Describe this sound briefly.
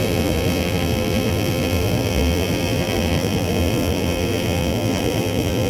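Steady buzzing hiss of an AC TIG arc welding aluminum from a Lincoln Square Wave TIG 200, with the Ranger 260MPX welder/generator's engine running underneath.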